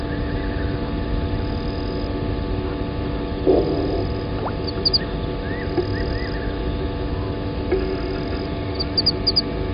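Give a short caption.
Night-time bush ambience over a steady hum.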